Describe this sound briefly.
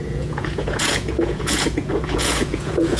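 Red wine being slurped.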